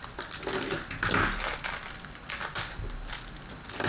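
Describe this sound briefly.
Small robot-kit parts clicking and knocking against a wooden tabletop as they are picked up, handled and set down.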